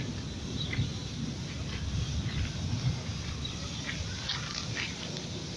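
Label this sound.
wind and birds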